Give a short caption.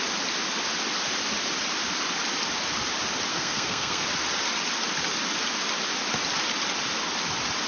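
Steady rush of shallow river water flowing over a stony bed, an even hiss with no separate splashes standing out.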